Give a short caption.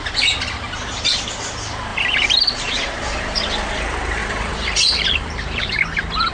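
Small caged songbirds chirping and twittering, with many short, high calls coming thick and fast over a low steady hum.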